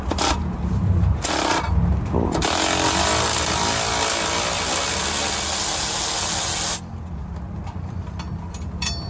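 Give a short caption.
A power tool working on the torque converter bolts through the flexplate of a 4L60E transmission. It gives several short bursts.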